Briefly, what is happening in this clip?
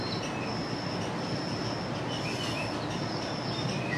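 Outdoor background noise with birds calling.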